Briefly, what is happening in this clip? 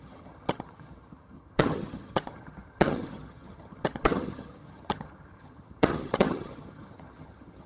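26 mm 20-shot firework cake firing its shots in sequence.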